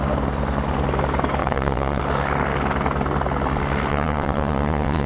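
Helicopter running steadily, a fast, even rotor beat over a constant low hum.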